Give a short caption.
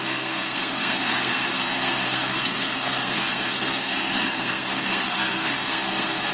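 Coffee-Tech FZ-94 lab roaster running mid-roast: a steady rushing whir of its drum and fan with the beans tumbling inside, and a faint tick now and then.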